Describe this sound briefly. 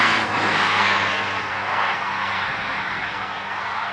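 Road traffic: a passing vehicle's engine note climbs as it approaches, holds.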